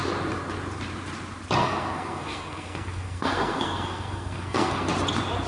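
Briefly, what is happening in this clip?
Tennis balls struck by rackets and bouncing on an indoor hard court.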